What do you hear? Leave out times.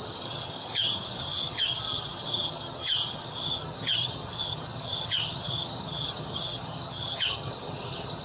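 Bull-headed shrike giving its high-pitched takanaki territorial call.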